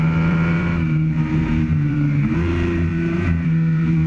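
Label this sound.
motorcycle engine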